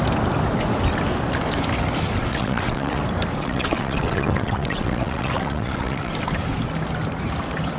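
Water lapping and gurgling against a plastic fishing kayak's hull, with scattered small ticks over a steady low rumble.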